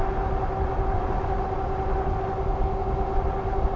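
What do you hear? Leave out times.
750 W brushless motor of a fat-tire e-bike pulling at full throttle with a steady whine, under heavy wind rush on the microphone from riding at about 20–25 mph.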